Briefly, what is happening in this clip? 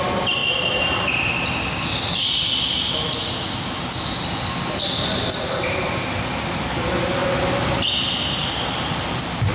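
Sneakers squeaking on a hardwood basketball court in a reverberant gym: many short high squeaks, mostly in the first two-thirds, with a few sharp thuds.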